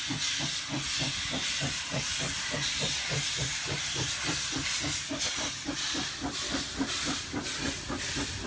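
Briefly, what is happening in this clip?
Narrow-gauge BB18¼ class steam locomotive pulling away past the platform, its exhaust beating in a steady chuffing rhythm under a loud hiss of steam.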